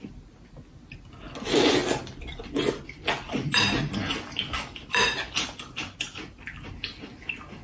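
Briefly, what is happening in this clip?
Metal spoon clinking and scraping against a glass bowl of milk-soaked Cap'n Crunch's Crunch Berries cereal, with crunchy chewing in between.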